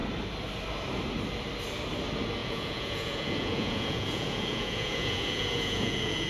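Stockholm metro train approaching and pulling into an underground platform: the running noise of wheels on rails with a steady high squeal.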